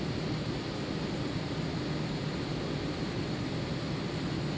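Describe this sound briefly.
Steady cabin noise of a jet airliner during its descent, heard from inside the passenger cabin: an even rumble of engines and rushing air.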